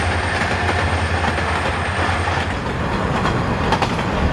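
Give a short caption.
Diesel-hauled container freight train on the move.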